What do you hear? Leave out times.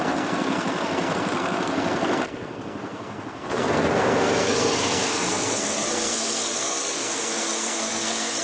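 Homemade bandsaw mill's 13 HP engine idling.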